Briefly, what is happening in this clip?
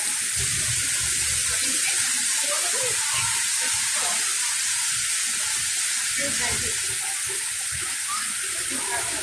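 Heavy rain falling on wet pavement and street: a loud, steady hiss.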